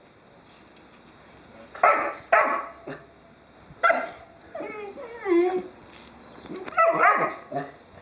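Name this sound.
dog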